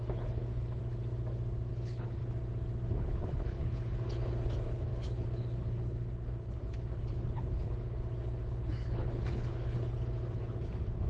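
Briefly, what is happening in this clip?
Steady hum of a fishing boat's engine running, with scattered clicks and knocks on top.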